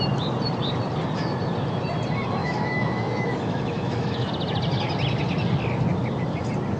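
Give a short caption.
Forest ambience: several birds chirping and singing in runs of quick, high repeated notes, with a few short whistles, over a steady background hiss.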